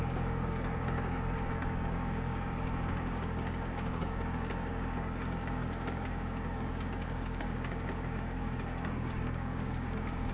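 Kubota B2440 compact tractor's three-cylinder diesel engine running steadily under load as it pulls a cultivator through the soil, with scattered light clicks and rattles.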